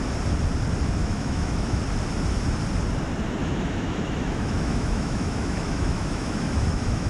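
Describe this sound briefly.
Tall waterfall pouring down a rock face onto the rocks below: a steady, loud rush of falling water.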